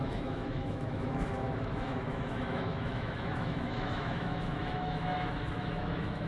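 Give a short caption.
Aircraft flying over, a steady, loud engine rumble with a faint tone that drifts slowly in pitch.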